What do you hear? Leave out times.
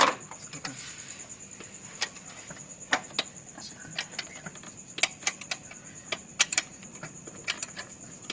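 Metal hand tools clinking and clattering during car repair work: scattered sharp clicks and knocks.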